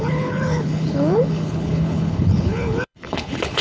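Domestic cats meowing as they crowd together over fish: several short meows, one rising sharply, over a low steady drone. Just after three seconds the sound drops out briefly, followed by a few clicks.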